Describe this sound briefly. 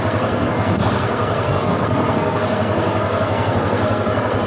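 A steady engine drone with a fast, even low pulsing.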